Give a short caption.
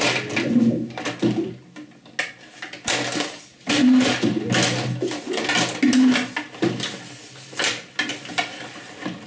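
STIGA Play Off table hockey game in play: plastic players and rods clacking and rattling, and the puck knocking, in irregular bursts of sharp knocks. The motors that drive the robot's rods whirr under the knocks.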